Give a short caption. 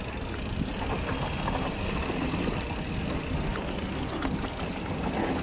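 Mountain bike riding fast down a dry dirt trail: a steady rumble of tyres on dirt and air rushing past, broken by frequent rattles and knocks of the bike over bumps.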